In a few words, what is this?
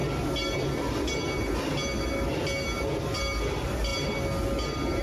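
pendulum ride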